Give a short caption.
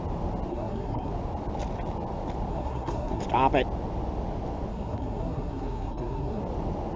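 A small channel catfish being landed in a kayak.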